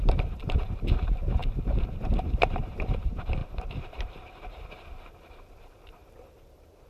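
A dog running fast with an action camera strapped to its harness: quick, rhythmic thudding footfalls with the camera and harness jolting, which fades about four seconds in as the dog slows.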